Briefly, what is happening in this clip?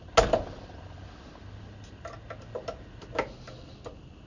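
Small flat-head screwdriver clicking and scraping against the steel cocking pin and cap of a Stirling 14P .22 rifle bolt as it is pried at. Irregular light metal clicks.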